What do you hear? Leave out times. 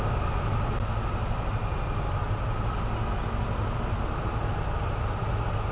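Steady, low drone of a Peterbilt semi-truck's diesel engine, heard from inside the cab as the truck drives slowly.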